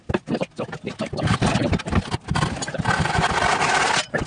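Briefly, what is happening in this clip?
Ratchet wrench clicking as bolts are tightened through the wooden 2x4 frame of a sawbuck.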